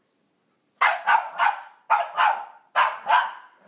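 Boston Terrier barking: about seven sharp barks in three quick bursts, starting about a second in. She is barking at another dog on the television.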